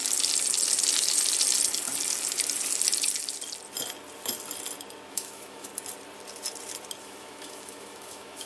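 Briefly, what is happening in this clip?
Hot oil sizzling as coated pork pieces deep-fry with kaffir lime leaves and dried chilies until crisp.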